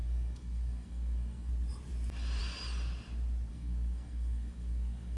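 A steady low hum that throbs about twice a second, with a faint, brief scratch of a broad felt marker tip brushing over the fly about two seconds in.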